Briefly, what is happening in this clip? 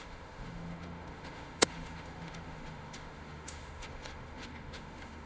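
Cardboard box and plastic wrap being handled and opened.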